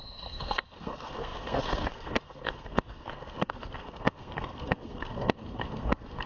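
Footsteps on concrete at a walking pace, about one step every two-thirds of a second, over a steady rustle of clothing and gear.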